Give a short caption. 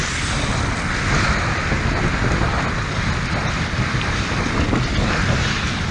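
Strong wind buffeting the camera microphone over the rush and slap of choppy sea water as a windsurfer sails at speed, with a few sharp knocks along the way.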